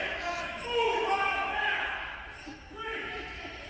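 Indistinct voices shouting and calling out, echoing in a large gymnasium, with a basketball bouncing on the court floor during play. The voices are loudest in the first half and fade somewhat towards the end.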